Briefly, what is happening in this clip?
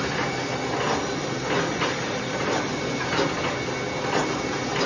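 Welded wire mesh welding machine running, making stainless steel wire mesh.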